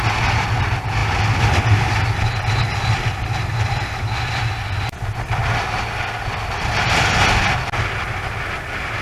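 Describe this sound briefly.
Wind buffeting a camera microphone: a steady low rumble with a rougher hiss over it that swells and eases in gusts.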